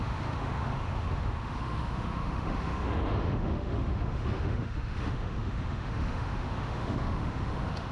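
Wind buffeting the microphone with a motorbike engine running underneath while riding along a road: a steady, loud rush, mostly low in pitch.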